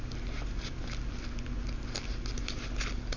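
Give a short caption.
Scattered small clicks and rustles of hands working a pin into a fabric bag among its clipped-on keychains, over a steady low hum.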